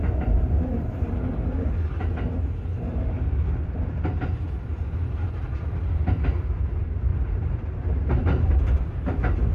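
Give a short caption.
Kintetsu train running, heard from inside on the front deck behind the driver: a steady rumble of wheels on rail.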